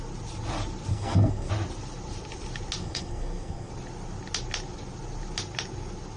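A single thump about a second in, then four quick pairs of sharp clicks from the push button on a portable cordless humidifier being pressed again and again.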